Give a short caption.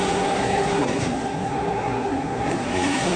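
Upright vacuum cleaner switched on.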